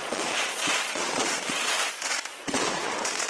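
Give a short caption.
Firework barrage cakes firing without a break.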